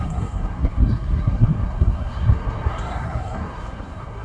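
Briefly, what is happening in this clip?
A chicken clucking.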